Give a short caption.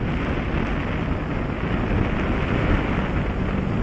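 Wind rushing and buffeting over the microphone on top of the steady road and engine noise of a moving vehicle.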